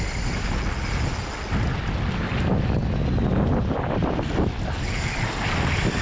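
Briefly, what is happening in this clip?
Wind buffeting the microphone in a steady, loud rush, with small waves lapping at the shore.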